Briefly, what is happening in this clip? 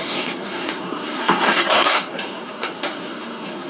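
Clear plastic wrap crinkling and rustling as a wrapped cardboard box is handled and cut open, with irregular sharp clicks and metallic clinks from scissors.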